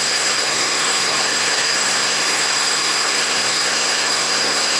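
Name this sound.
vacuum cleaner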